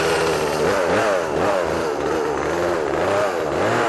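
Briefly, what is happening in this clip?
Chainsaw running at high revs, its pitch repeatedly dipping and rising as it bogs and revs back up.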